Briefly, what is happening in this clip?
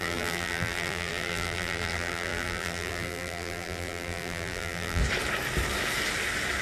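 Steady, soft sizzling of hot eggplant stew left in the pot, broken by a few short knocks and scrapes of a silicone serving spoon against the pot and plate as it is dished out.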